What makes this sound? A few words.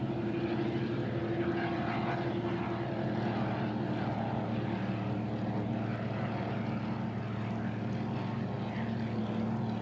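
engine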